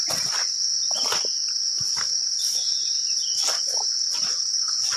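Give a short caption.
Steady, unbroken high-pitched drone of insects in the forest.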